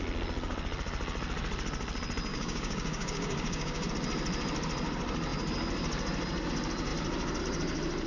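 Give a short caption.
Robinson R66 helicopter's main rotor beating steadily with its turboshaft engine running as it flies in low and hovers.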